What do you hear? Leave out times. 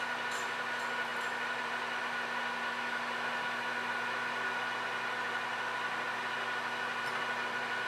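PM1660 manual engine lathe running steadily at 600 RPM, a constant machine hum with several steady tones.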